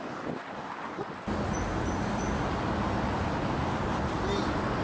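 Road traffic from cars and buses passing on a city street, a steady rumble that jumps suddenly louder and heavier about one and a half seconds in.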